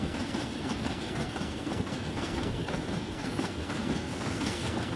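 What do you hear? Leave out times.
Class 232 'Ludmilla' diesel locomotive sounding a long horn blast.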